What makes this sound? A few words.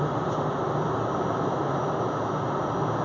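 ship ambience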